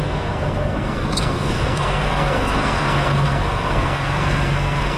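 Outboard motor running steadily at trolling speed, with water rushing in the boat's wake.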